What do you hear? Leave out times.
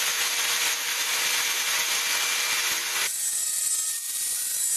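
Angle grinder with a cutoff wheel cutting thin 25-gauge sheet steel: a steady motor whine over a loud grinding hiss.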